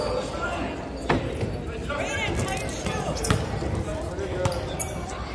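A basketball bouncing on a hardwood gym floor during play, a few sharp bounces heard over players' and spectators' voices that echo around the gym.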